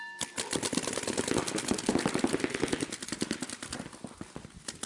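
A start buzzer sounds briefly and cuts off, signalling the start of the point; then paintball markers fire in fast overlapping streams of shots, many a second.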